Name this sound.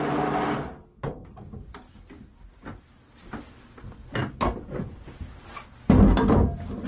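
water tap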